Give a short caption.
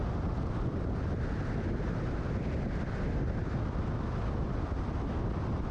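Steady road and wind noise of a vehicle driving at highway speed, an even rushing sound that does not change.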